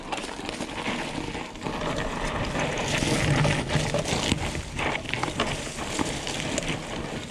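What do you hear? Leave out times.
Mountain bike riding down a dirt forest trail, heard close on an action camera.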